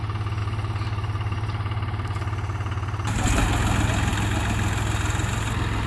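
New Holland tractors' diesel engines running steadily at idle; about three seconds in the sound turns suddenly louder and rougher as the engines work harder to pull the stuck tractor from the mud.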